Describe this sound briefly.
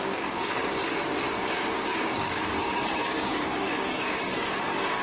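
Motor-driven grinding wheel running steadily, with a dense scraping hiss as a steel engine cylinder sleeve is held against the spinning wheel.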